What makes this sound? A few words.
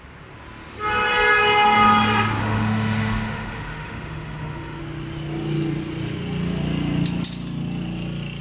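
vehicle horn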